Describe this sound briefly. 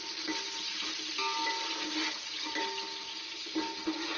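Sliced onions sizzling as they fry in hot ghee in a metal pot, stirred with a metal slotted spoon that scrapes the pot several times with squeaky strokes.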